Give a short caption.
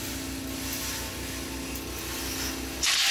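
Natural-gas engine-driven gas compressor running steadily: a steady hum over a low, even pulsing.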